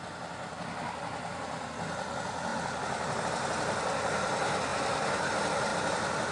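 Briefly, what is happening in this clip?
Tatra truck engine idling steadily, heard through its open front engine hatch.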